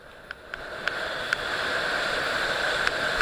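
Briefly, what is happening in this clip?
Skis sliding and scraping over packed snow at speed, with wind rushing over the camera's microphone.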